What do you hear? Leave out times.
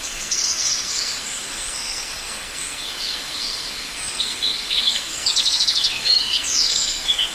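Birds chirping and singing in the background: many short, high, quick chirps and trills, coming and going throughout, over a faint steady hiss.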